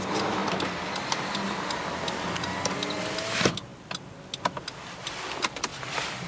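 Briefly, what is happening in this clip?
A string of small irregular clicks and knocks inside a car's cabin.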